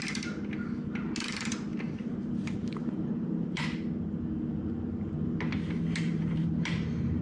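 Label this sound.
torque wrench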